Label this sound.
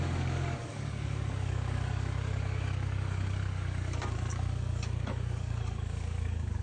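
tractor engine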